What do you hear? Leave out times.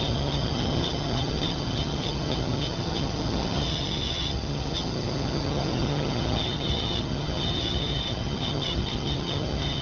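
Slow-speed dental handpiece spinning a green abrasive cup: a steady high whine that dips and wavers many times as the cup is pressed against a composite build-up on a model tooth, grinding down a high point of occlusion.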